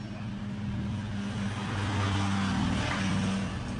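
A motor vehicle's engine hum that grows louder to a peak about halfway through and then fades, like a vehicle passing by.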